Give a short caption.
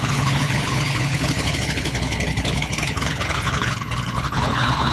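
Supercharged V8 of a pro street Chevy II Nova rumbling at low speed.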